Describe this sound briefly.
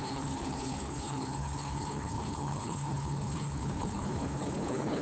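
A tricopter's electric motors and propellers whirring in flight, heard close up from on board, their pitch wavering up and down as the throttle changes.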